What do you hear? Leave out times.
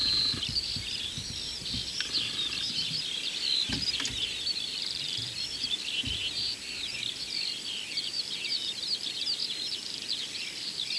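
A dense chorus of many birds chirping and singing at once, overlapping calls without a break, with a few low thumps.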